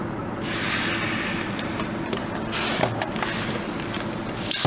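A car creeps forward over full aluminium cans of Coca-Cola, its engine humming low while the tyre crushes the cans: they burst with a spray of fizzing soda. There is a hiss about a second in, a cluster of sharp cracks about three seconds in and one more crack near the end.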